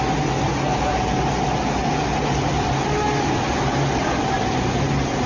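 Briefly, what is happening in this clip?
Steady hiss of heavy rain, with faint voices behind it.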